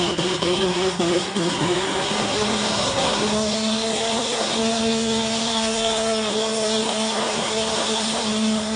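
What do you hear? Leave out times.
Dodge Ram 2500's 5.9 Cummins inline-six turbodiesel running flat out under heavy load, pulling a weight-transfer sled.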